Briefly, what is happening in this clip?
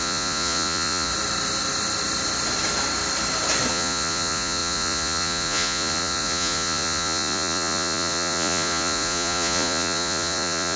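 Industrial thermoforming machine running, its loop of metal mold plates cycling along the conveyor.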